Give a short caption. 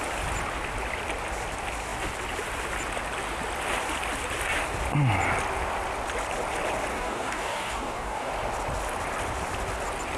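Steady sound of a river flowing past the bank.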